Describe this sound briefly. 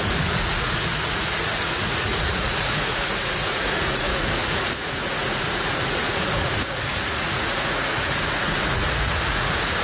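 Heavy rain pouring down onto a lake's surface.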